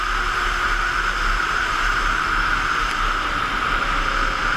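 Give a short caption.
Snowmobile running at speed, its engine and track noise under heavy wind rush on the microphone. The engine note rises and falls a few times.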